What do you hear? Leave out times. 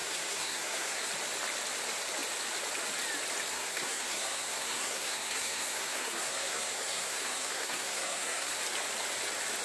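Shallow river water flowing past, a steady even rushing.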